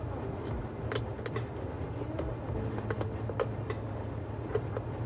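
Light clicks and taps of a folding shoebox's panels being handled and fitted together: several sharp ones at irregular intervals, the loudest about three and a half seconds in. Under them runs the steady hum of an air cooler and air conditioner.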